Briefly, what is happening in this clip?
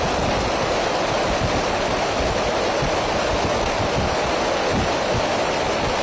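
Steady rushing noise of an aircraft in flight, the jet engines and airflow heard from aboard, constant throughout.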